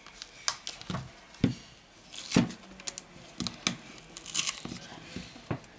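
Plastic prying sheet crinkling and battery adhesive tearing as a smartphone battery is worked loose, with irregular sharp clicks and knocks from the phone and plastic being handled on the work mat, the loudest about one and a half and two and a half seconds in.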